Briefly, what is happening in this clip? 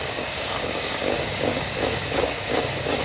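Electric hand mixer running, its beaters whipping egg whites to a stiff foam in a steel bowl.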